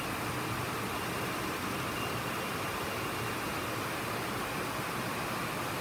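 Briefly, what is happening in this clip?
Many water-jet looms weaving at speed together: a loud, steady mechanical din in which the beats of the individual machines blend into one continuous noise.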